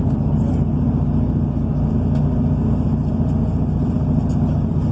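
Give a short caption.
Class 158 diesel multiple unit heard from inside the carriage as the train pulls away: a steady low drone of the underfloor diesel engine, with the rumble of wheels on the rails.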